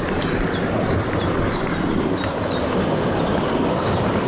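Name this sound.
outdoor ambience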